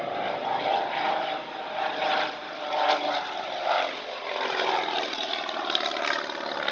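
Propeller-driven aircraft engine running steadily.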